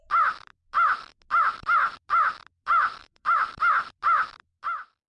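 Crow cawing repeatedly: about eleven short, harsh caws at roughly two a second, which stop abruptly near the end.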